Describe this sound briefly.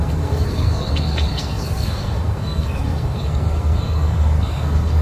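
Outdoor ambience.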